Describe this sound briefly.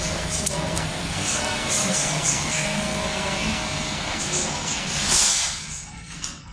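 Underground train-platform noise, a steady hiss and rumble with a train standing at the platform.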